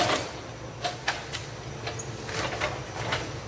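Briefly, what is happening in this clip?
Hitachi EX200 excavator's diesel engine running steadily while it clears forest, with repeated sharp cracks and knocks of timber and branches breaking.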